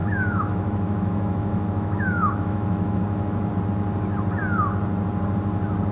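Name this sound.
animal call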